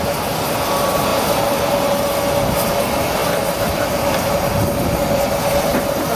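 Locomotive turntable turning a 15-inch-gauge steam locomotive: a steady whine over a constant hiss.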